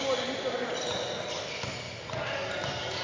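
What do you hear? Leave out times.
Basketball game in a gym: a ball bouncing on the hardwood court, with players' and spectators' voices echoing through the large hall.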